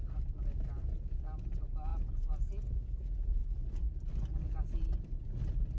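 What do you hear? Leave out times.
Steady low rumble of a vehicle driving over a rough gravel road, heard from inside the cabin, with occasional light knocks from the bumpy surface.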